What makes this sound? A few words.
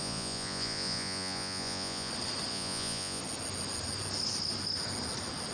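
insects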